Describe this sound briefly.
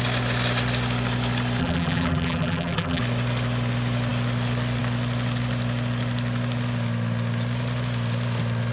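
A heavy machine's engine running steadily at constant speed.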